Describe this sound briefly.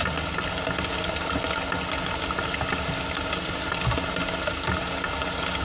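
Japanese raccoon dogs foraging close by in dry leaf litter: scattered irregular clicks and rustles.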